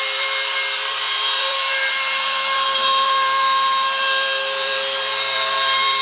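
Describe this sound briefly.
Trim router with a flush-trim bit running steadily, cutting the overhanging top plate of an acoustic guitar body flush with its sides.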